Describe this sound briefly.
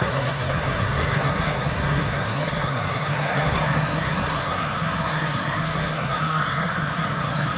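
2017 John Deere 8345RT track tractor's diesel engine running as the tractor creeps along.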